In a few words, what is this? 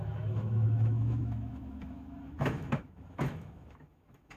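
kitchen appliance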